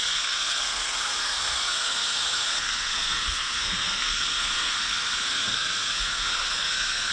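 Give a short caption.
Handheld steam cleaner hissing steadily as it jets steam over a mattress and bedding to kill bed bugs. The hiss cuts in abruptly and holds at an even level throughout.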